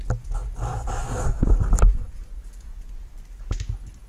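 Rustling and knocking right at the microphone over light rain, with a loud rustle in the middle and two sharp knocks about a second and a half and two seconds in, the second the loudest.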